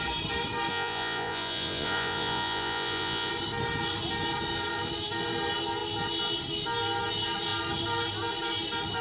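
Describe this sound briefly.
Many car horns honking at once in celebration, several steady tones at different pitches overlapping and sounding on and off without pause, over the running of car engines and tyre noise.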